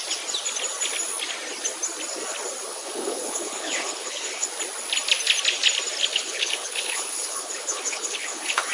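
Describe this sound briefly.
Field ambience.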